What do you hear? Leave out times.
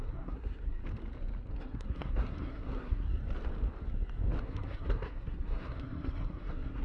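Mountain bike riding fast down a dirt trail: heavy wind buffeting on the GoPro's microphone over the rumble of the tyres, with frequent clicks and rattles from the bike over the rough ground.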